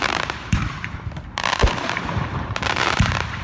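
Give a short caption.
Aerial fireworks going off.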